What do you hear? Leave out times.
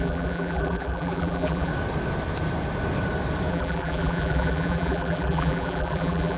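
A motor vehicle's engine idling steadily.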